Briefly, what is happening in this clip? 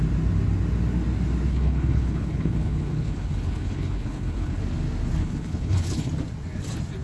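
Plaxton Beaver 2 minibus heard from inside the passenger cabin while driving.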